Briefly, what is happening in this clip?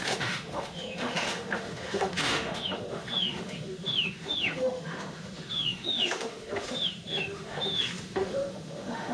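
Chickens clucking, with many short high cheeps repeated all through. Scattered knocks and rustles of kitchen handling.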